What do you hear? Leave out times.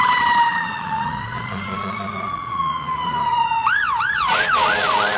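Fire engine sirens wailing up and down.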